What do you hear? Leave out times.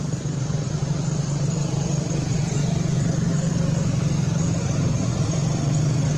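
A steady low mechanical hum with a constant rush of noise over it, like an engine running; it stays at much the same level and pitch throughout.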